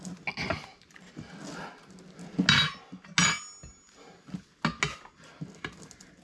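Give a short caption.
Steel tire irons and a mount/demount bar clanking and scraping against a steel tractor wheel rim on a manual tire changer, as the stiff bead of a new tractor tire is levered over the rim. The strikes are irregular, with a few louder clanks among many lighter knocks.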